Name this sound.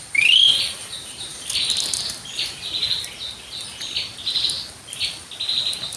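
animal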